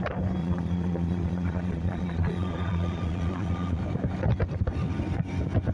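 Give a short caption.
Boat outboard motor running at a steady speed, a constant low hum, with wind noise on the microphone.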